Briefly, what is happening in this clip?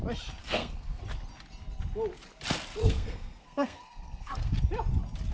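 A herd of goats bleating, short calls scattered through.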